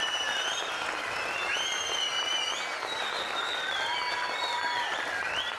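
Theatre audience applauding, with long, high-pitched tones sliding in pitch rising above the clapping now and then.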